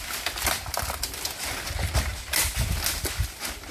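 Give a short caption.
Dry, fallen nipah palm fronds crackling and snapping under footsteps as people climb over a pile of them: irregular sharp cracks with rustling in between.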